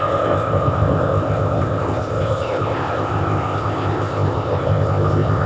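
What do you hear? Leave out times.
Caterpillar hydraulic excavator's diesel engine running steadily while it digs and swings loads of soil.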